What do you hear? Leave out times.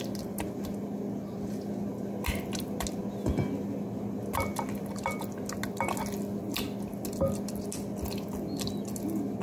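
Hands massaging lamb chops in a kiwi marinade in a stainless steel bowl: irregular wet squelches and clicks, with now and then a sharper tap of the meat against the metal bowl.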